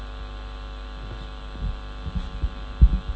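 Steady electrical mains hum, with a few dull low thumps of a handheld microphone being handled, the loudest a little after two and a half seconds in.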